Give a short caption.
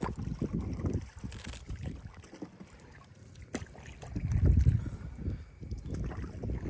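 Water sloshing and lapping against a small wooden country boat moving across open water, with wind buffeting the microphone.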